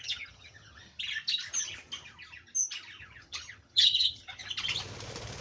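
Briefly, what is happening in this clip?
A flock of budgerigars chattering, many short high chirps and squawks overlapping without a break.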